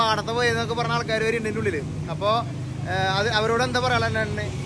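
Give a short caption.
A man talking over the steady low hum of street traffic and motorcycle taxis.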